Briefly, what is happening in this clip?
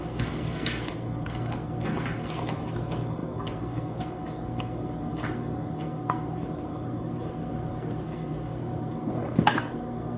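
Soft close-up eating sounds: slow chewing of cooked vegetables with small wet mouth clicks and swallows, scattered and sparse, over a steady faint hum.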